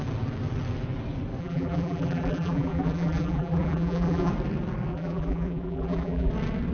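Loud, steady jet noise from an F/A-18E Super Hornet's two GE F414 turbofan engines as the aircraft flies its display.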